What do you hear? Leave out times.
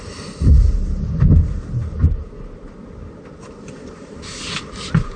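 Cabin sound of a Toyota RAV4 plug-in hybrid.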